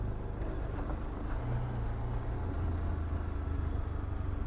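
Motorcycle engine running steadily as the bike rides along a dirt trail, its low hum under a constant rush of noise.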